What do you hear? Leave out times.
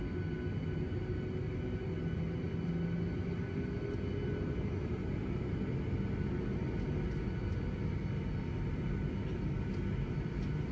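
Airliner cabin noise by the wing as the jet taxis onto the runway.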